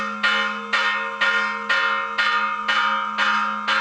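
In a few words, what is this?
church bell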